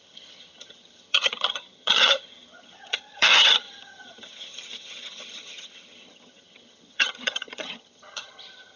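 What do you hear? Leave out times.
Canning-jar lids clattering and clinking against each other in an enamel bowl as they are handled and wiped with a cloth.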